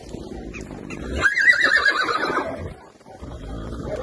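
A heavy draught crossbred horse whinnying once: a loud, wavering call about a second and a half long that starts a little over a second in and drops slightly in pitch toward its end.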